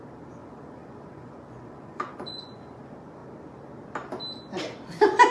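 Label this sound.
multicooker beep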